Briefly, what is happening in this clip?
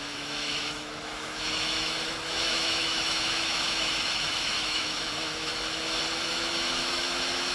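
Sport motorcycle engine running as the bike is ridden, heard over wind noise.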